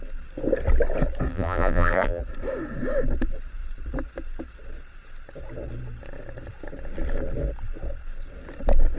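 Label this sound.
underwater water noise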